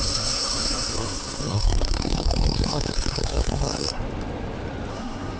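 Steady rushing noise of fast river water around a small fishing boat, with a low rumble underneath; about four seconds in, the high hiss drops away abruptly.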